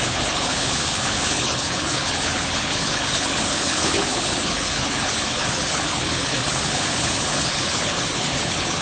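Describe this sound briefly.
Door hinge polishing machine running steadily, its polishing wheels working on steel hinges with a loud, even rushing noise and a faint machine hum, with a couple of small knocks.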